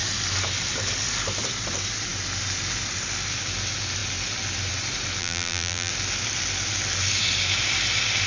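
Chicken pieces in a thick onion-tomato masala sizzling in a non-stick frying pan while being stirred with a silicone spatula. The sizzle is steady and grows a little louder about seven seconds in, over a low steady hum.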